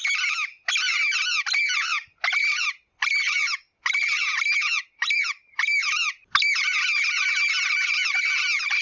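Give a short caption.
Yellow-faced parrot calling.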